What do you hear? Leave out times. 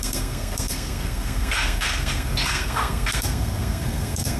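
Computer mouse buttons clicking at irregular intervals, often two or three clicks in quick succession, over a low steady hum.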